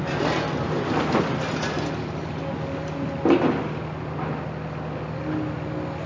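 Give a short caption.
Demolition excavator's diesel engine running steadily.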